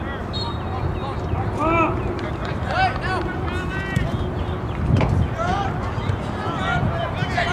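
Scattered shouts and calls from players and spectators across an outdoor soccer field, over steady outdoor background noise. A single sharp knock comes a little after three and a half seconds in.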